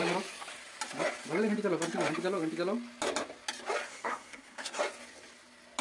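A steel ladle stirs and scrapes a thick curry in an open pressure cooker, clinking sharply against the pot again and again, while the curry sizzles on the flame.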